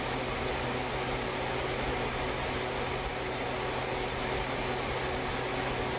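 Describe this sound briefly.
Prospeed dual SPAL electric radiator fans running, a steady rush of air over a low motor hum.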